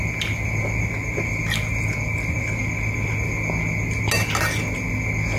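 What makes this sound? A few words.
spoon and bowl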